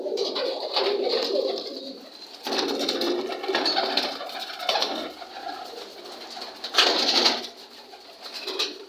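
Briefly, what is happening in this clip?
Caged high-flyer pigeons cooing almost continuously in low, rolling, overlapping calls.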